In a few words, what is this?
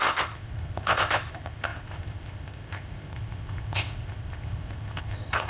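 toy truck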